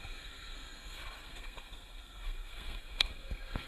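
Samurai amusement ride's machinery with a steady low rumble and faint hum, picked up by a camera mounted on the ride's arm. There are scattered small clicks, a sharp click about three seconds in and a couple of knocks just after it.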